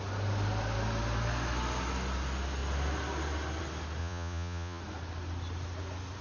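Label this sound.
vehicle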